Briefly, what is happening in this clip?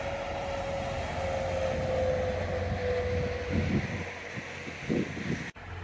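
Heavy trucks passing at highway speed, with steady tyre and engine noise.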